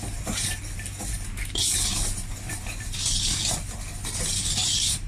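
Hand whisk stirring a dry flour mix in a stainless steel mixing bowl: a few soft scraping swishes as it is worked through the flour, with faint light clicks of metal on metal.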